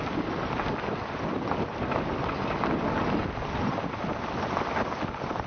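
Steady rushing wind and road noise inside a moving car, with wind buffeting the microphone.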